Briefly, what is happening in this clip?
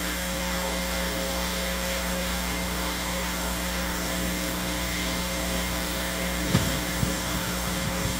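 Steady electrical mains hum at a low level, a buzz of many evenly spaced overtones, with a few faint ticks.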